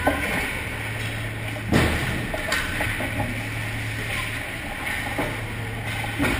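Hockey rink warm-up: skate blades swishing and scraping on the ice, with a few sharp clacks of sticks and pucks, the loudest about one and a half seconds in, over a steady low hum.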